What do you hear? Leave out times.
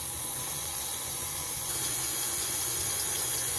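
KitchenAid Artisan stand mixer running steadily, its flat beater churning stiff, crumbly flour-and-butter dough.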